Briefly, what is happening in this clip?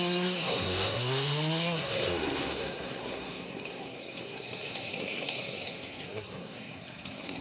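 Stihl MS 441 C two-stroke chainsaw running hard, revving up and dropping back to idle several times.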